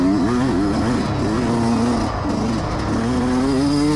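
Yamaha YZ125X two-stroke dirt bike engine under race riding, its pitch rising and falling over and over as the throttle is opened and chopped, with short breaks between pulls.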